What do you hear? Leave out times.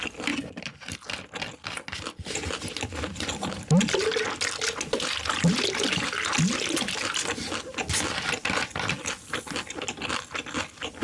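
Close-miked chewing of half-dried herring (gwamegi) wrapped in vegetables.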